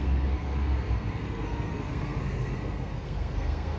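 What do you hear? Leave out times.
Road traffic with a city bus driving past.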